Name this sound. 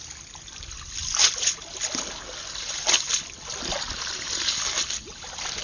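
water splashing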